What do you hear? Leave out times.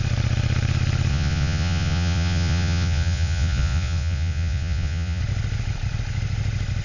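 KTM 790 Duke's parallel-twin engine running through its stock exhaust while being ridden, the engine note rising under throttle and dropping back several times as gears are changed.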